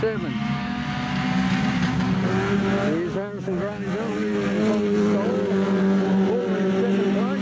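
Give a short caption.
Several race-car engines running hard together on a dirt speedway, each pitch climbing and dropping as the cars accelerate down the straights and lift for the corners.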